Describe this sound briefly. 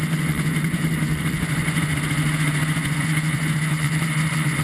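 Three electric motors and propellers of a multirotor tricopter droning steadily in flight, as picked up by a camera on board, with a low rumble of wind buffeting the microphone.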